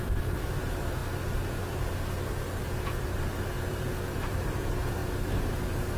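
Westinghouse Portatape tube reel-to-reel tape recorder running, a steady low hum with a faint steady whine over it. One knock about half a second in.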